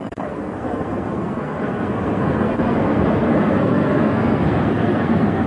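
Jet aircraft engine noise: a rushing sound that swells over a few seconds and eases off near the end.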